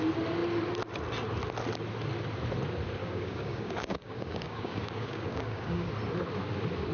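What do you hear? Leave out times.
Racing jet skis (personal watercraft) running at speed.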